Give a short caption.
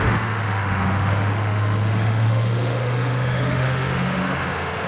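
Road traffic passing close by: cars going past one after another, their engine hum and tyre noise swelling and fading over a steady roar. The sound changes abruptly a few times where the footage is cut.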